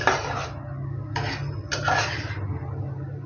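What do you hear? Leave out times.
Metal spatula scraping against a steel cooking pot while prawns in thick masala are stirred, four short scrapes over a steady low hum.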